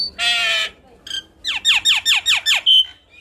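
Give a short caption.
Javan myna (jalak kebo) singing in full voice: bursts of rapidly repeated rattling notes mixed with harsh squawks and short whistles, broken by brief pauses.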